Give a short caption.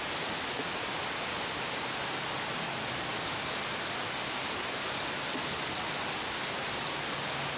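Steady, even hiss of noise with no distinct events, holding one level throughout.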